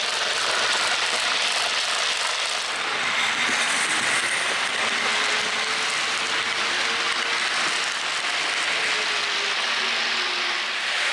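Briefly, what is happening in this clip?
HO scale model trains running past close by: a steady rush of metal wheels on the rails, with a motor whine that slowly rises and falls in pitch as cars and a locomotive go by.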